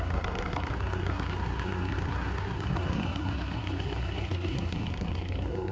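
Farm tractor's diesel engine running steadily.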